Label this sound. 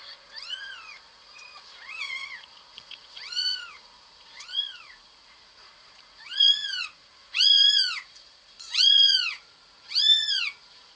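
kitten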